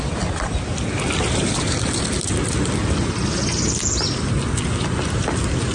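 Prairie dogs chewing lettuce leaves: faint, scattered crunchy clicks over a low rumble, with a brief high trill about three and a half seconds in.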